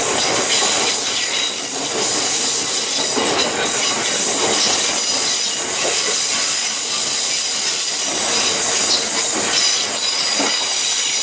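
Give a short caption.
GB Railfreight Class 66 diesel locomotive running through at speed and passing close by with a whine that rises slightly.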